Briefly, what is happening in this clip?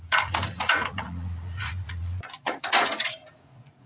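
Irregular clicks, rattles and clatter of wiring and small metal parts being pulled and handled while a CRT television is taken apart by hand.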